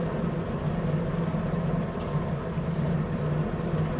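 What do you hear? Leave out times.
1927 Rolls-Royce 20HP's straight-six engine running steadily.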